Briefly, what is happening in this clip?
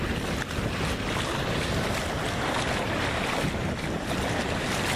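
Steady wind noise on the microphone, with ocean surf washing in behind it.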